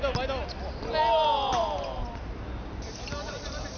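Footballers shouting to each other on the pitch, one long call falling in pitch about half a second in, with a sharp thud of the ball being kicked.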